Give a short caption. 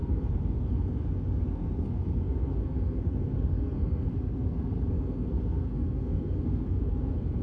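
Steady low rumble inside the cabin of an Airbus A321 airliner, the engine and airflow noise heard from a window seat, unbroken and without change.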